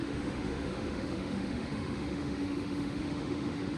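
Mine ventilation fan running steadily: a constant low hum over a rush of air as it forces about 3,700 CFM of fresh air into the mine through flexible ducting.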